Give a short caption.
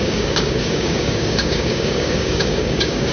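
Metal ladle stirring and scraping in a steel wok, with repeated sharp clicks as it knocks the pan, while fried onions and a paste sizzle in hot oil. A steady low rush from the gas wok burner runs underneath.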